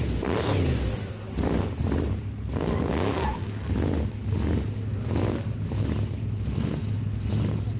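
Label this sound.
car engine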